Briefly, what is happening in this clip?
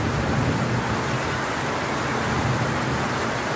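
Heavy tropical rain pouring steadily on leaves and a corrugated metal roof, with low rumbles of thunder coming and going.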